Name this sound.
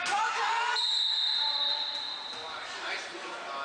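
referee whistle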